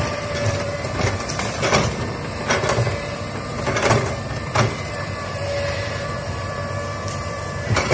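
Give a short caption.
Komatsu crawler excavator's diesel engine running steadily with a whine over it, while the bucket works through brush.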